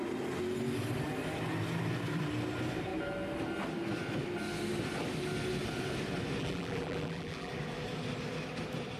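Hankai Tramway tram, car 353, pulling away along the street track: electric traction motor whine rising in pitch as it gathers speed, over steady wheel and rail noise that slowly fades as it moves off. A faint pulsing high tone sounds for a few seconds midway.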